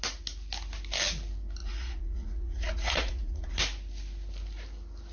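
Plastic film around a cardboard carton being handled and pressed: scattered crinkling and rustling, with a few sharp crackles.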